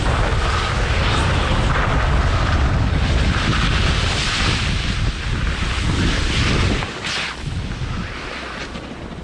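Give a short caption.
Wind buffeting an action camera's microphone during a fast ski descent, a dense rumbling rush, with ski edges scraping over packed snow.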